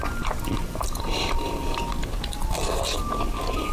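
Close-miked biting and chewing of a fresh strawberry: a quick, irregular string of small crackles and mouth smacks.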